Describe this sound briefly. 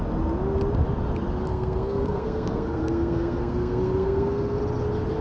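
Riding an electric scooter: a steady rush of wind and road noise.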